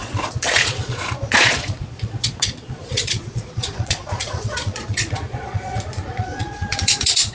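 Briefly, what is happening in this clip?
Utility knife clicking and scraping as its blade works at a coconut husk and potting soil.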